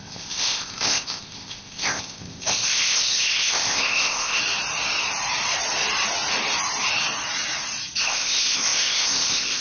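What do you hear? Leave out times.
Aerosol hairspray spraying in one long steady hiss onto a glass 3D-printer bed.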